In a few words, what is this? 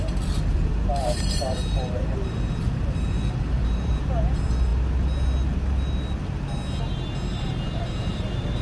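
tow truck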